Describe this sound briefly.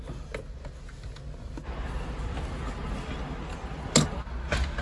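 Light plastic clicks and rattles from wiring harness connectors and plastic dashboard trim being handled inside a car's centre console.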